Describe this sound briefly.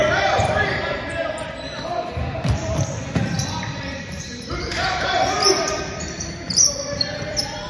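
Basketball being dribbled and bounced on a hardwood gym floor, a string of knocks throughout.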